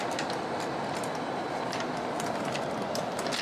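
Portable HEPA air purifier's fan running hard, a steady rush of air with a faint hum. Near the end a sheet of paper held against its intake rustles a few times.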